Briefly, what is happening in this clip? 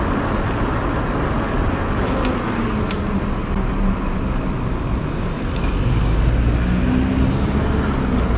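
Riding noise on a fat-tire e-bike: a steady low rumble, with a hum that slowly slides up and down in pitch.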